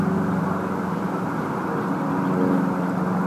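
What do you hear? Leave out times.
An engine runs with a low, steady hum that comes and goes, over a constant rushing noise.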